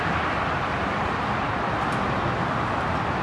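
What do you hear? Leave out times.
Steady outdoor background noise, a traffic-like drone.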